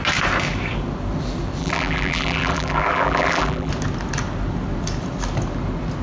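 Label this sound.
camera strap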